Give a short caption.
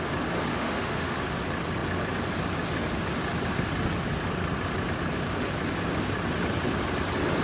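Steady vehicle engine noise.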